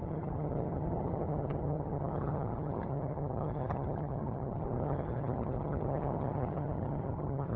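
Steady rush of whitewater rapids around a raft, with wind on the microphone.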